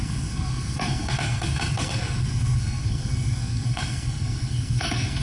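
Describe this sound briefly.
Paintball markers firing: sharp single pops at irregular intervals.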